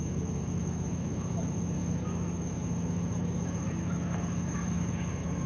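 Insects droning steadily at a high pitch, an unbroken chorus with no pauses.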